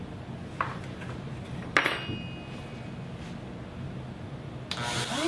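Compact router being handled: a light click, then a sharp metallic clink while its bit depth is being set. About four and a half seconds in, the router motor switches on and spins up with a rising whine.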